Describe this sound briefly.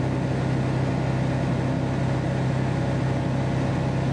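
Light aircraft engine and propeller droning steadily in cruise, heard from inside the cockpit.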